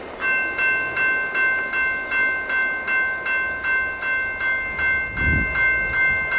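A railroad bell ringing at an even pace, about two and a half strokes a second, starting about half a second in and stopping just before the end.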